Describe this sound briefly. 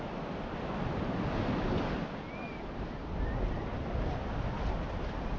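Baltic Sea surf washing onto a sandy beach, a continuous rush of breaking waves that swells and eases.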